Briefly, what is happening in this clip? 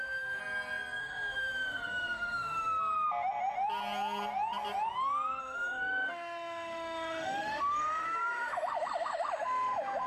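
Several fire trucks' sirens sounding at once: overlapping slow rising and falling wails, with stretches of quick warbling yelp and short steady horn blasts.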